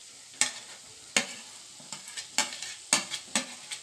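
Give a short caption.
Diced boiled potatoes scraped off a plastic chopping board into an aluminium kadai with a metal masher: about eight sharp knocks and taps of the utensil, some ringing briefly, over a faint steady sizzle from the pan.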